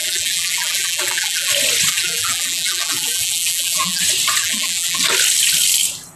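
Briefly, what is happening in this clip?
Kitchen tap running steadily, its water splashing over a fish held in the hands and into a stainless steel sink as the fish is rinsed.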